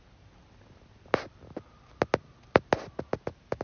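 About a dozen light, sharp taps at irregular spacing, starting about a second in: fingertips tapping on a phone's touchscreen.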